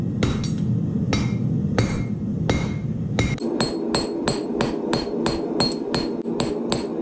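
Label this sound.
hammer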